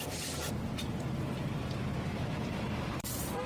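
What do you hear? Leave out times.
Steady rumble of road traffic around a street-food stall.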